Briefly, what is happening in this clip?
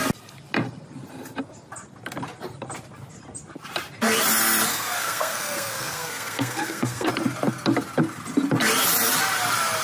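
Wooden boards knocking and clattering as they are handled and set down on a wooden worktable, with pencil and steel-square taps among them.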